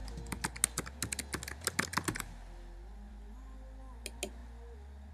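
Computer keyboard typing, a quick run of key clicks that stops about two seconds in, followed a couple of seconds later by two more clicks close together.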